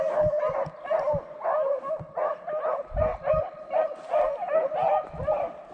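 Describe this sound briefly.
A pack of beagles baying together in an unbroken chorus of overlapping voices, the chase cry of hounds running a rabbit's track.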